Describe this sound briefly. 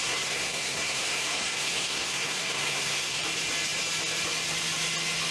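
Circular sawmill blade, powered by a Keck-Gonnerman steam traction engine, cutting lengthwise through a log: a loud, continuous rasping cut over a steady hum from the spinning blade and drive.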